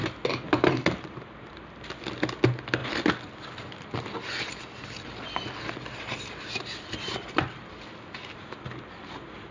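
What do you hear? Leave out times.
A cardboard parcel being cut open with a box cutter and unpacked: packing tape and cardboard crackle and rustle, with scattered sharp clicks and knocks against the table.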